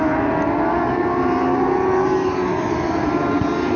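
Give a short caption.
A pack of dwarf race cars with motorcycle engines running as they lap a dirt oval, several overlapping engine notes rising and falling slightly in pitch.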